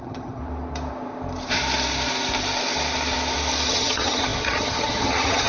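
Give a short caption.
Raw ground beef sizzling loudly in hot oil in a stainless steel stockpot.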